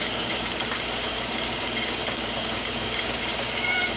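Metal lathe running, its spindle turning a thread protector on a rifle barrel while the end is faced down: a steady motor and drive hum with a fast, regular ticking, about four ticks a second.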